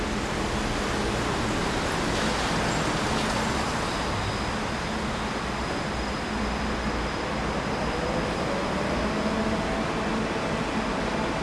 Perugia, Italy - traffic from the minimetro station of fontiveggie
traffic from the station